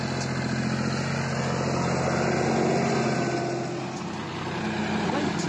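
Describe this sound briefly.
John Deere 5045 D tractor's diesel engine running steadily under load as its front dozer blade pushes a heap of soil.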